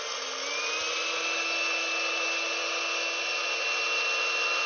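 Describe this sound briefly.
Countertop blender motor running, blending a liquid spice marinade in a glass jar.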